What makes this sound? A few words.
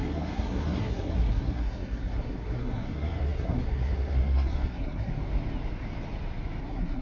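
boat engine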